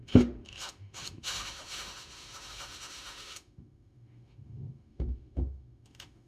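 Craftsman V20 cordless driver running for about two seconds, backing a small screw out of an RC truck's suspension. A few sharp knocks and clicks of the tool and parts being handled come before it, the loudest just under half a second in, and more follow near the end.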